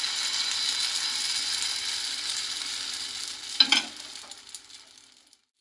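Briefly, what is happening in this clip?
Thin crepe batter cooking on a hot, lightly oiled non-stick pan: a steady sizzle with faint crackles.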